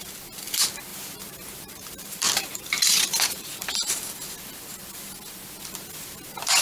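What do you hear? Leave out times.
Small pointed craft scissors snipping paper in a few quick cuts, among the light sounds of paper being picked up and shifted on a cutting mat.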